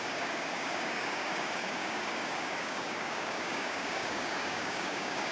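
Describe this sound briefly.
Ocean surf breaking on a rocky beach, heard as a steady, even wash of water noise.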